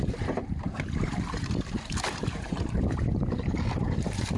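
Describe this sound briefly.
Wind buffeting the microphone over water lapping and sloshing, an uneven low rumble with scattered small knocks.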